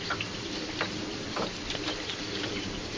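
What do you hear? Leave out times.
Fishing line being reeled in after a cast: a soft steady reel whir with many scattered light clicks and small water splashes, as a topwater popper is worked back across the surface.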